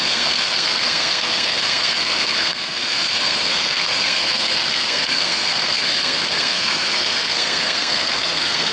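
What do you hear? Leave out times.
Thin waterfall of many small streams and drips falling down a rock face and splashing into its plunge pool: a steady, even patter and rush with a strong high hiss.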